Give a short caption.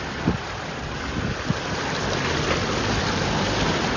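Land Rover Defender Puma driving through a flooded track, its tyres churning and splashing through shallow water over the steady hum of its diesel engine.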